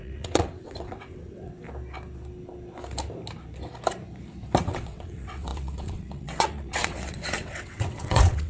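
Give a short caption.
Hands handling a plastic toy coin bank and alligator-clip test leads: scattered clicks, knocks and rustles.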